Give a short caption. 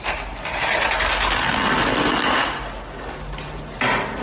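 Shaved ice being bitten and chewed.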